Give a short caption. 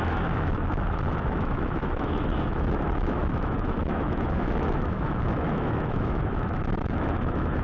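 Bajaj Discover motorcycle's single-cylinder engine running steadily under way, with a loud, even rush of wind and road noise over it.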